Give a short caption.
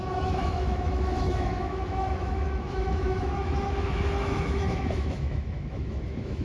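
A train rolling past.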